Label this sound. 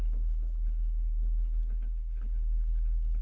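boat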